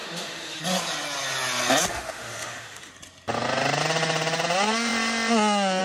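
Youth motocross dirt bike engines. First a bike's revs rise and fall. Then, after a sudden change about halfway, a closer bike revs up as it rides off, its pitch climbing and then held high.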